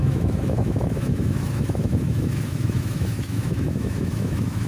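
Garden hose with a spray nozzle shooting a jet of water onto a tanker truck's tank: a steady hiss of spray over a low rumble.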